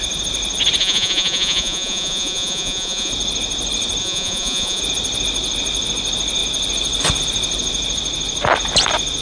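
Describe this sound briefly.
Night-forest ambience of chirring calls.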